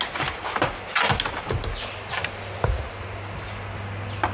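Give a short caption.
Thin clear plastic RC car body shell crinkling and clicking as it is handled, lifted off and set back down on a kitchen scale: a quick run of crackles and clicks.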